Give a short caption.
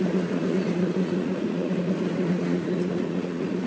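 Manifest freight train's tank cars and covered hoppers rolling past, a steady rumble and rattle of wheels on the rails with some clickety-clack and a steady hum.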